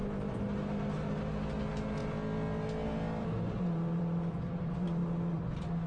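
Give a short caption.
Mini Cup race car engine idling low and steady.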